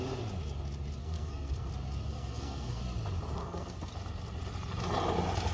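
BMW GS adventure motorcycle's engine on a dirt track, its revs rising and falling with the throttle, growing louder near the end as the bike comes close.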